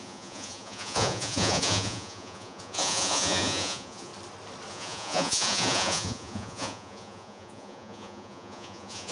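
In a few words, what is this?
drill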